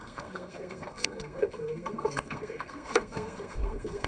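A dog eating fast from a plastic slow-feeder bowl, with about three sharp clicks against the bowl. Faint voices talk in the background.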